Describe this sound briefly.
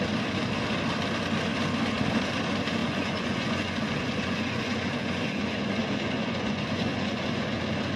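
Rice combine harvester's diesel engine and threshing machinery running steadily as it cuts ripe rice: a continuous even mechanical drone.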